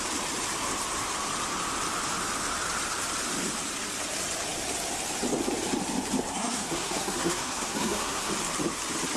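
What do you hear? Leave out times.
Howling wind.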